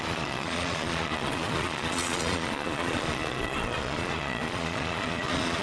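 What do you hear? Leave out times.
A Union Pacific freight locomotive's air horn sounds the grade-crossing signal: a long blast, a short one.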